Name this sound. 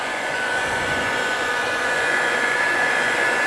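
heat gun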